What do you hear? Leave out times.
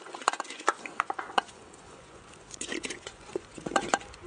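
Chunks of onion, carrot and potato being pushed off an aluminium tray and dropping into a steaming pot, a rapid run of knocks, clicks and plops.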